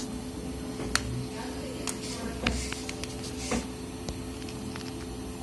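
An Alexandrine parakeet handling a ballpoint pen with its beak and feet on a paper notebook: a handful of sharp clicks and taps with brief rustles of paper. A steady low hum sits underneath.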